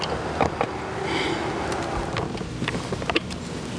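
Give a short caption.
Saw chain clinking and rattling as a 20-inch Stihl light bar and chain are handled and fitted onto a chainsaw power head by hand, with many scattered sharp metallic clicks over a steady low hum.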